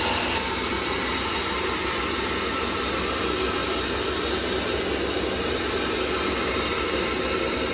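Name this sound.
background noise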